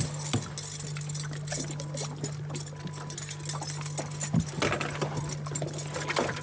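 Scattered knocks, clicks and light rattling as a crappie is unhooked and handled in an aluminium fishing boat, over a steady low hum.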